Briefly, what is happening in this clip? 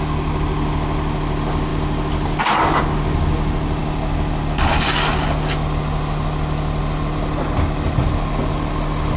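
Rear-loading garbage truck's engine idling with a steady hum, with loud bangs and clatter from loading at the back of the truck.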